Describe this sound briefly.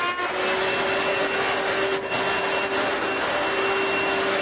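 Hoover vacuum cleaner running.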